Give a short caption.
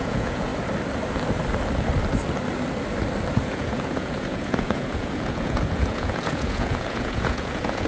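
Steady rain falling, a dense even wash of many small drop impacts that holds without a break.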